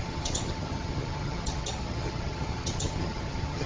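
Computer mouse clicking three times, about a second apart; each click is a quick press-and-release pair. A faint steady hum runs underneath.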